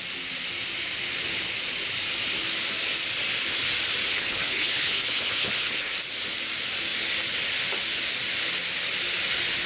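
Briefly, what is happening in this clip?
Marinated chicken thighs sizzling steadily on hot grill grates, a constant high hiss.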